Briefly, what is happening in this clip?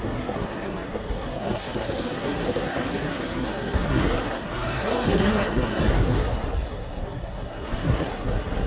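Sea waves breaking and washing on the shore.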